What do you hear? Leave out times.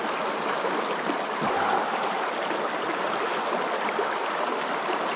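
Shallow, rocky stream running steadily over stones.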